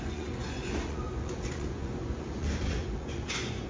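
Steady low rumble of indoor room noise, with two short scrapes or taps about three seconds in.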